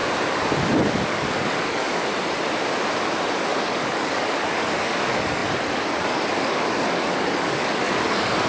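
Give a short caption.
Ocean surf breaking and washing in white water, a steady rush of noise, with a few low buffets of wind on the microphone.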